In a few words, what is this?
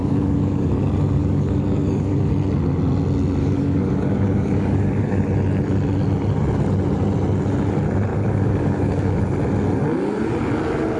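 jet ski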